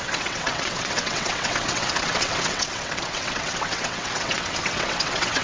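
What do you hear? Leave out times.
Steady heavy rain.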